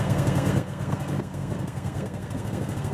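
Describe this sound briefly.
Yamaha Bravo Trapper snowmobile's single-cylinder two-stroke engine running cold on choke.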